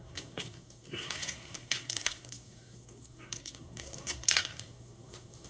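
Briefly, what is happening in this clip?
A small plastic parts bag crinkling as it is handled and opened, with a few light clicks as tiny screws drop onto a cardboard work mat. The sounds are faint and come in scattered, irregular bursts.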